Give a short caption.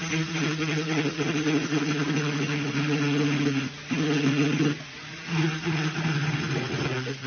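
Rotary tool with a coarse-grit sanding drum running at low speed, grinding and smoothing the transfer ports of an Echo CS-670 chainsaw cylinder. Steady motor whine that dips briefly a few times as the drum works against the port walls.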